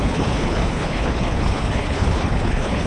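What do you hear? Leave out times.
Steady road traffic at a busy highway junction: a continuous low rumble of engines and tyres.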